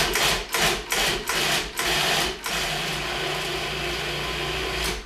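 Electric food processor pulsed in a quick series of short bursts for about three seconds, then run steadily, chopping a thick veggie-burger mixture of black beans, quinoa and oats; it stops briefly near the end and starts again.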